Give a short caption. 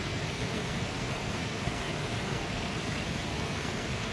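River rapids and low cascades of white water rushing over rocks: a steady, even rush of water.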